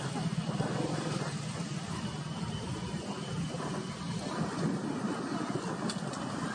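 WDM-3A diesel locomotive's ALCO 16-cylinder engine running as it hauls a passenger train in, a loud, steady low rumble.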